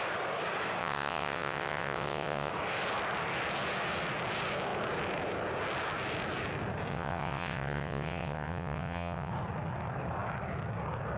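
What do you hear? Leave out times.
Draken International A-4 Skyhawk jet engine noise.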